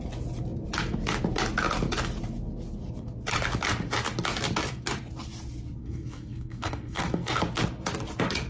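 A deck of cards being shuffled by hand: three bursts of quick, papery flicking clicks, each lasting about a second and a half.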